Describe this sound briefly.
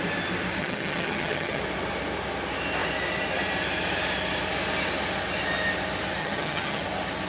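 Diesel locomotives of a slow-moving freight train running past, their engines humming steadily.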